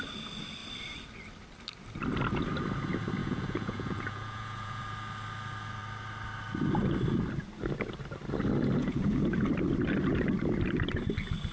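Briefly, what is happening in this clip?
Scuba diver breathing underwater through a regulator.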